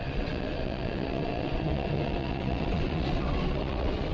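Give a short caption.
Taipei Metro C381 train with software-modified propulsion accelerating away from the station, its traction motors whining in tones that climb in pitch over a steady rolling rumble.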